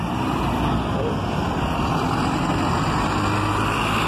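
Mercedes-Benz diesel city bus with a Caio body running as it drives up and draws alongside, a steady low engine note over road noise that grows slightly louder as it nears.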